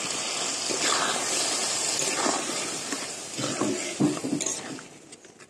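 Spice masala with water just added sizzling and bubbling in an aluminium kadai, while a steel spatula stirs and scrapes the bottom of the pan several times. The sizzling dies down near the end.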